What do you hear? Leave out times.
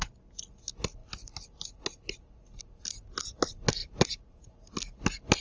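A stylus tapping and scratching on a tablet screen as short strokes and tick marks are drawn.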